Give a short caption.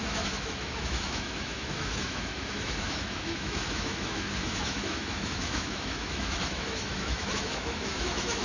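Empty coal train's hopper cars rolling past: a steady rumble of steel wheels on the rails with repeated clacking over the joints.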